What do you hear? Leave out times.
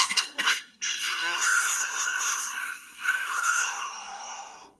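Baby girl crying after her twin takes her pacifier: a few short sobbing sounds.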